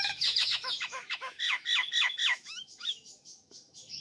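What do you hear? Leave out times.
Caged common myna calling.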